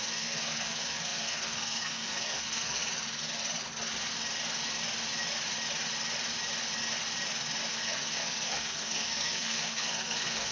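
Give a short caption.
Handheld immersion (stick) blender running steadily in a glass of heavy cream, vanilla and coffee, whipping it toward stiff peaks. The motor gives a constant hum with a hiss of churning cream, dipping briefly a few times.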